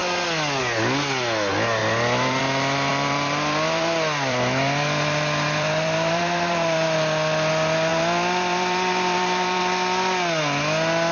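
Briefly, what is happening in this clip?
Stihl two-stroke chainsaw running near full throttle while carving grooves into a wooden plank.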